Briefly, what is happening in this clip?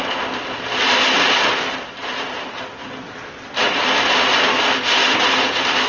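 Heavy wind-driven rain in a storm: a rushing hiss that surges and eases over and over with the gusts.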